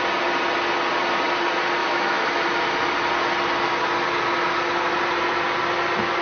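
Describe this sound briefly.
Electric chainsaw mill running steadily, its 3/8-inch ripping chain on a 20-inch bar cutting along a log under automatic feed. A steady machine hum with a held tone runs throughout.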